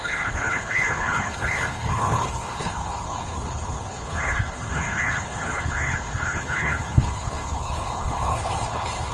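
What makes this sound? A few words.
crow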